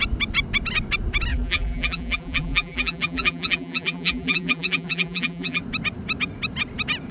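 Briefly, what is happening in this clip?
Shorebirds calling.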